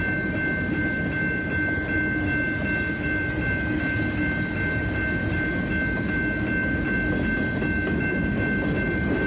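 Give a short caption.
A freight train of covered hopper cars rolling past close by: a steady rumble and clatter of steel wheels on the rails.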